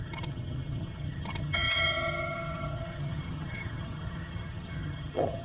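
A single metallic bell strike about one and a half seconds in, ringing with several clear pitches for about a second and a half, over a steady low background hum. Near the end there is a short, loud sound that falls in pitch.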